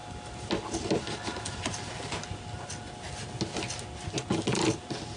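Scattered light knocks and clicks of fabric, pins and scissors being handled on a cutting mat, the loudest around four and a half seconds in, over a faint steady hum.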